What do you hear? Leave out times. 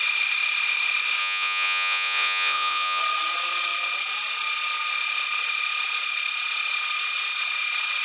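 CNC milling spindle running with a small end mill cutting an aluminum plate: a steady whine with cutting noise.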